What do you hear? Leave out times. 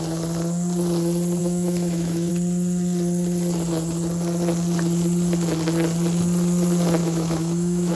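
Hart 40-volt cordless string trimmer's electric motor running at speed with a steady whine.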